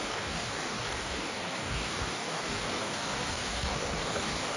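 Steady rushing splash of a small waterfall falling over rocks into a pool.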